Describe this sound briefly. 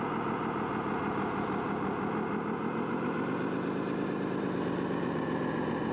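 RC Caterpillar bulldozer running as it drives and pushes dirt, its engine note rising and falling in pitch again and again with the throttle.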